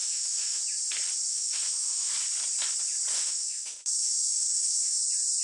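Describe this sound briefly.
Steady high-pitched drone of a chorus of insects, broken by many short, scattered knocks and rustles from machete chopping and steps in dry leaf litter.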